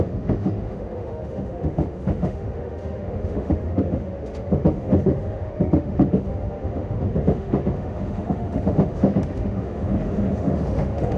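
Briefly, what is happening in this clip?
Running noise heard inside a JR East commuter electric train: a steady rumble from the wheels.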